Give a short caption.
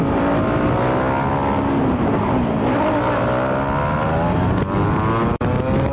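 Single-cylinder 200 cc sport motorcycle engine under way on the road.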